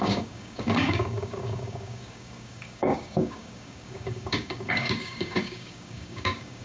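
Plastic film developing tank being opened and its film reels lifted out: a few scattered knocks and clicks of plastic on plastic, one early knock ringing briefly.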